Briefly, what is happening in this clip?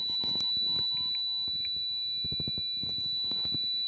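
Morse code from a home-built one-tube regenerative receiver, heard through its earphones held to the phone: a tone of about 1 kHz keyed on and off in dots and dashes over crackling band static, with a steady high whine underneath.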